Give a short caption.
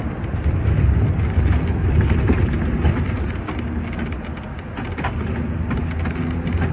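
Hong Kong sixth-generation teak-bodied double-decker tram running on its rails, heard from inside at the rear: a steady low rumble with frequent clicks and rattles from the wheels and the body.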